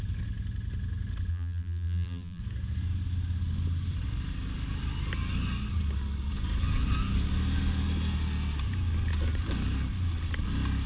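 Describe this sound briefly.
ATV engine running while riding a trail, its revs rising and falling again and again as the throttle is worked.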